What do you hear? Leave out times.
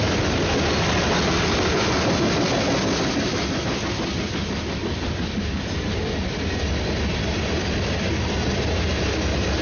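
Freight train rolling past close by: a steady low rumble with the clatter of steel wheels over the rails.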